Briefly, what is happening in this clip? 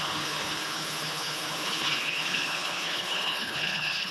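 Several Cadet 9 go-karts' small two-stroke engines buzzing at high revs as the pack races past, the overlapping engine notes rising and falling.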